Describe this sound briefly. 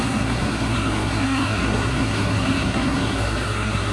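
John Deere 9760 STS combine running.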